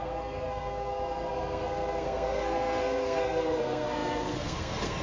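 Diesel locomotive's air horn blowing one long, steady chord as the train reaches the crossing, dipping slightly in pitch as it passes and stopping about four seconds in. Under it the locomotive rumbles, then the clatter of the passing train takes over.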